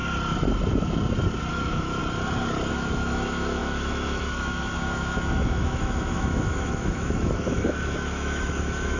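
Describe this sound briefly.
Motorcycle engine running steadily while riding along a road, at an even level throughout.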